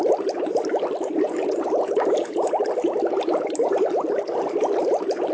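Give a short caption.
Air bubbles streaming up through aquarium water: a steady, dense bubbling with no let-up.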